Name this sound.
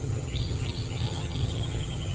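bird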